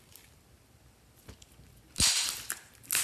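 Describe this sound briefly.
A thin plastic diamond-shaped slime container crackling and snapping as it is squeezed and emptied.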